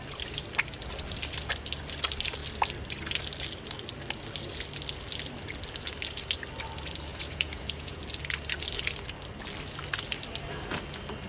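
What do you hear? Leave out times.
Water from a garden hose spraying and spattering onto a metal camping trailer's frame and wheel, with irregular splashes and drips.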